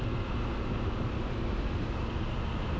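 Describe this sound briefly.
Yamaha Ténéré 700's parallel-twin engine with an Akrapovic exhaust running while riding, mixed with heavy wind rush on the microphone.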